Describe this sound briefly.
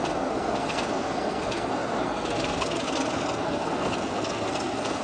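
Class 33 diesel locomotive's Sulzer eight-cylinder engine running steadily.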